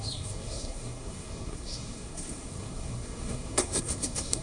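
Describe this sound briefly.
Crisp crackling and snapping of raw bell peppers being prepared: the stem and seed core torn out by hand and the flesh cut with a knife on a plastic cutting board. It comes in several short bursts of clicks.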